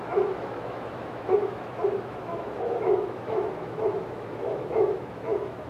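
A dog barking over and over, about two barks a second, after a short pause at the start.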